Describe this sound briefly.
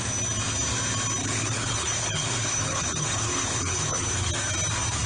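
OKK VM-5 II CNC vertical machining center running with a steady low hum and a faint high whine.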